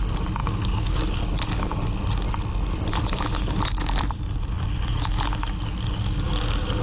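Wind buffeting the microphone of a bike-mounted action camera on a fast mountain-bike descent down a wet dirt track, a steady low rumble with the tyres and bike rolling over the rough surface. Scattered clicks and knocks come through as the bike jolts, most of them in the middle of the stretch.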